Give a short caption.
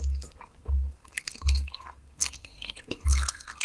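Close-miked ASMR eating: crisp bites and crunching into a chocolate wafer and other snacks, with chewing and wet mouth clicks in between.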